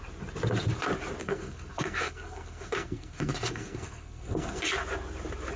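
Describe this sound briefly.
Cats scrambling at and inside a cardboard box: irregular scratches, taps and knocks of paws and claws on the cardboard and wooden floor, coming in short clusters.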